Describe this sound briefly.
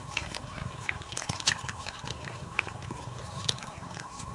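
A cat licking paste from a squeezed treat tube: faint, quick wet clicks and smacks of the tongue and mouth.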